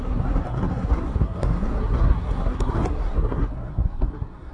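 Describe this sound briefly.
Wind buffeting the microphone at the open window of a moving passenger train, over the train's low running rumble on the rails.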